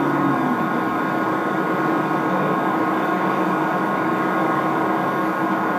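Steady electrical hum with a background hiss, unchanging throughout; no distinct clicks or handling sounds stand out.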